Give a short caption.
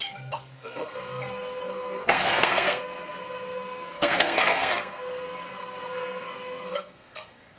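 Desktop printer printing.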